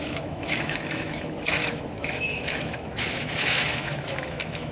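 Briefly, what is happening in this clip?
Raw peanuts dry-roasting in a pan without oil, stirred with a wooden spatula: the nuts rattle and scrape against the pan and each other in irregular clattering.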